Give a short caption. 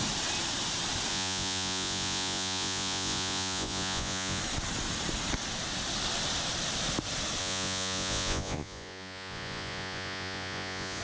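Rushing whitewater of a mountain creek and waterfall, with wind buffeting the microphone.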